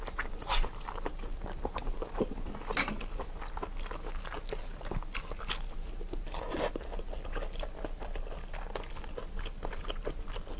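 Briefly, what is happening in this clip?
Close-up eating sounds: a person chewing and biting scallop meat, with sharp clicks and scrapes as the scallop shells are handled.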